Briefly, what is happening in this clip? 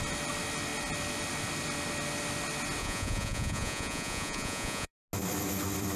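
Ultrasonic cleaning tank with circulating water running: a steady hum of many fixed tones over a hiss.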